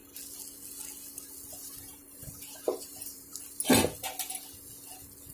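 Wooden spatula stirring and scraping thick sweet corn halwa around a hot kadhai, with a soft steady hiss and a few knocks of the spatula against the pan, the loudest about three and a half seconds in. A faint low hum runs underneath.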